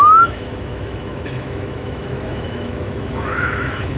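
A person whistles one short, rising note, and a fainter rising whistle follows near the end.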